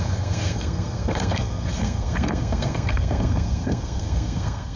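Light clicks and knocks of the plastic oil-access cover being fitted back onto a Westinghouse iGen2200 inverter generator. Right at the end a cordless drill starts up with a steady whine, driving the cover's screw.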